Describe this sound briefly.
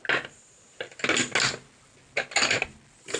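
Handling noise on a wooden tabletop: a scattered series of clicks and knocks as things are moved about.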